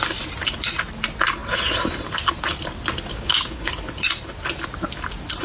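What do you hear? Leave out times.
Close-miked eating: wet chewing and crunching of braised pork belly and green chili peppers, with chopsticks clicking and scraping against the bowl in many quick, sharp clicks.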